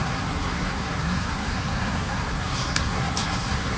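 Heavy truck engine idling with a steady low drone. A few short sharp clicks come near the end.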